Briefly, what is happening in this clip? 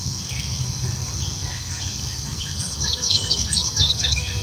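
Small songbirds chirping in short quick runs of notes, with scattered single calls, over a steady high-pitched drone of insects and a low rumble.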